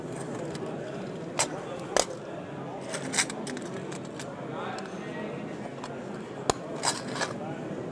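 Small tools and a round metal tin being picked up and put down on a bench cutting mat: a scattering of sharp clicks and knocks over a steady room background.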